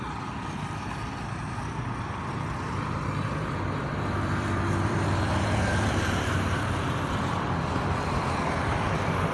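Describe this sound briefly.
Road traffic on a multi-lane highway: vehicle engines running and tyre noise swelling and fading as cars pass.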